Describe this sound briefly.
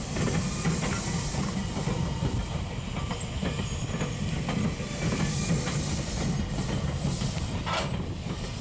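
GO Transit bi-level passenger coaches rolling past behind cab car 310, wheels clicking over the rail joints over a steady low rumble, with a few brief high wheel squeals.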